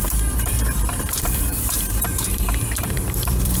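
Car cabin sound: a steady low rumble of engine and road, with sharp knocks and rattles coming about three times a second.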